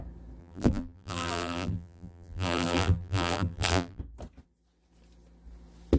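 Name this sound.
power drill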